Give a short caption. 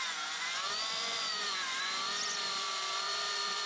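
Semi-truck engine and turbo whine from inside the cab, rising and falling in pitch as the truck pulls slowly across a lot.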